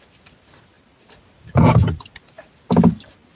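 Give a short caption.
A man's voice in three short sounds.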